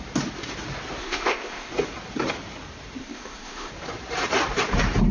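Nylon roll-top dry bag being unrolled and opened by hand: fabric rustling and rubbing in short strokes, louder near the end.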